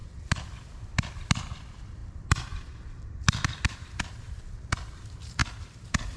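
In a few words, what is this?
fireworks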